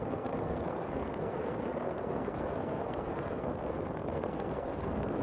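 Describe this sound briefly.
Steady rushing wind noise on the microphone over the drone of a motorboat running underway.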